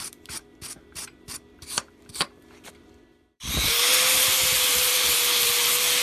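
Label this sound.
angle grinder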